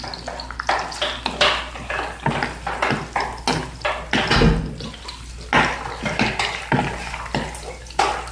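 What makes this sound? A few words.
ladle stirring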